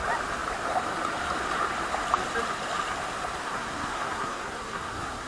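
Steady rush of whitewater from river rapids flowing around an inflatable raft.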